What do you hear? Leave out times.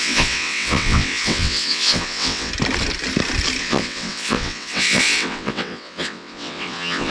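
Mountain bike rolling down a rough, rocky dirt trail.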